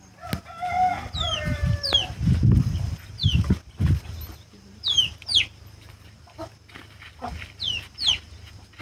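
Domestic chickens calling: a hen's drawn-out call about half a second in, then repeated short, high, falling peeps, mostly in pairs. A few dull low thumps sound among them.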